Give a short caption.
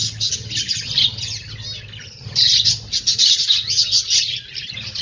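A flock of budgerigars chirping and chattering in a dense, continuous stream of high-pitched calls.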